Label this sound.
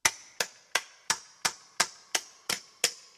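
music track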